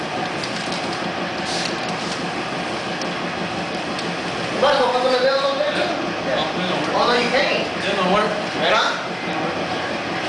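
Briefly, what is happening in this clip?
Steady rushing hiss of air, the kind heard in an automotive paint booth.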